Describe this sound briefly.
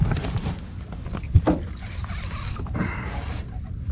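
Water splashing beside a small boat as a hooked smallmouth bass is played and netted, with the landing net dipping in. A few sharp knocks against the boat come through.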